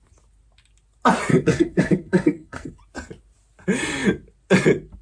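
A man coughing: a quick run of about seven short coughs, then three more spaced a little apart.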